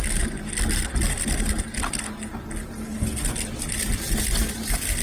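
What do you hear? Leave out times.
Tern HSD electric cargo bike riding along a wet tarmac path, picked up by a handlebar-mounted camera: continuous low rumble and tyre noise with a steady low hum and scattered sharp clicks and rattles.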